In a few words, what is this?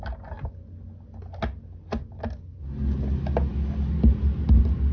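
waffle maker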